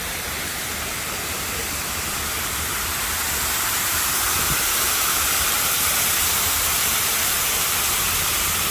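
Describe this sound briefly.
Water from the 64-foot Waterwall fountain pouring down its wall and splashing into the pool at its base.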